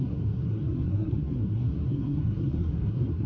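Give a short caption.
Jet airliner's engines and airflow heard from inside the passenger cabin during the climb after takeoff: a steady, deep rumble with a constant low hum running through it.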